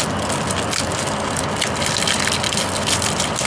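Plastic wrapper and peel-off seal of a QuickStove fuel disc fire starter crinkling and crackling as it is unwrapped by hand: scattered small clicks with a louder crackle near the end.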